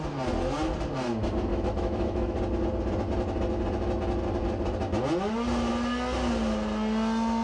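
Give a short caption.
Touring race car's engine heard from inside the cockpit at a standing start: the throttle is blipped up and down several times.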